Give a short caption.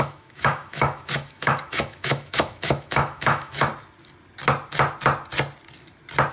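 Wide-bladed kitchen knife chopping a leek on a wooden cutting board.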